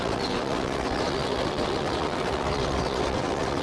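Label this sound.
birds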